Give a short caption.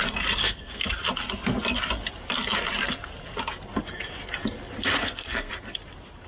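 Gloved hands handling a plastic wiring-harness connector and corrugated plastic wiring loom: irregular clicks, taps and rustling.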